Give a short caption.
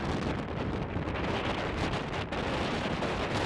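Wind buffeting the camera's microphone: a steady, loud rumble with hiss above it.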